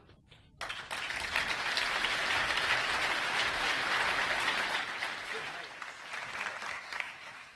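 Audience applauding, starting with a few scattered claps and swelling about half a second in, then slowly dying away toward the end.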